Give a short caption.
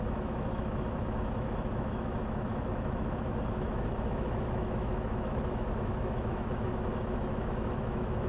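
2012 Freightliner Cascadia semi tractor's diesel engine running steadily and loud, close up, as the truck creeps along.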